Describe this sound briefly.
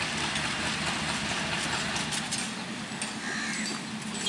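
WDM-3A diesel-electric locomotive's ALCO engine running with a steady low hum as the train rolls slowly in.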